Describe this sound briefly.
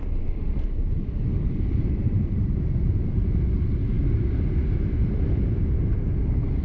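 Road noise from a car and the bicycle riding right beside it, with wind rushing over a handheld GoPro's microphone.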